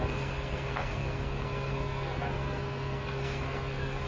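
Interior running sound of a JR 115-series electric multiple unit motor car: a steady low hum over even wheel-and-rail noise as the train runs in toward a station stop.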